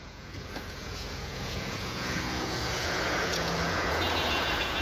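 Car's 1200 cc petrol engine idling steadily. The outdoor noise rises as the driver's door is opened.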